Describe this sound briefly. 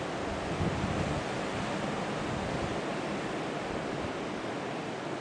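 Ocean surf breaking along the beach, heard from high above as a steady, even wash of noise.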